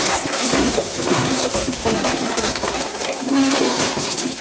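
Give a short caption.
Glass bottles and jars smashing and goods crashing off a store shelf as it is struck with a baseball bat.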